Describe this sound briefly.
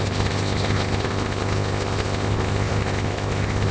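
Drag racing cars' engines idling at low revs in a steady rumble.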